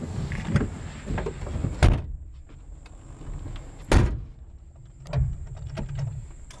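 Knocks and clunks of someone getting settled in the cabin of a 1961 Ford Fairlane, with two sharp clunks about one and a half and three and a half seconds in, such as the door shutting. Near the end its 390 V8 fires and keeps running with a deep, steady rumble.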